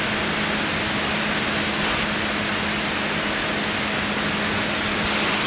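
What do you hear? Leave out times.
Small aircraft in cruising flight: a steady rush of air with a constant low engine hum beneath it, unchanging throughout.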